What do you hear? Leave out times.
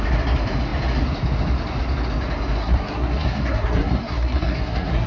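GE ES44AC diesel-electric locomotive's V12 GEVO engine idling with a steady low rumble.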